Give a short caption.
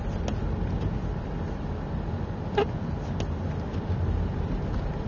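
Steady low rumble of a car's engine and tyres on a snow-covered road, heard inside the cabin.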